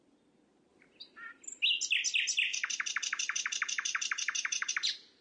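Common nightingale singing: a few soft notes, then a loud phrase that breaks into a fast, even trill of about twenty repeated notes, roughly nine a second, each sweeping down in pitch, before it stops short.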